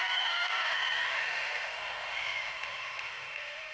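Crowd cheering and applauding, with many voices whooping over the clapping; it is loudest at the start and dies down over the few seconds.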